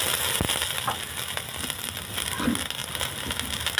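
Chopped onion and green chillies crackling as they fry in hot mustard oil in a kadhai, with a metal ladle stirring and a couple of sharp clinks against the pan, one about half a second in and one near the end.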